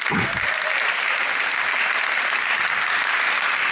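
Audience applauding in a hall: a dense, even patter of many hands clapping that starts at once, holds steady, and eases off slightly near the end.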